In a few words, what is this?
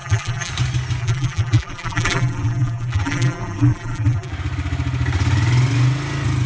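golf cart engine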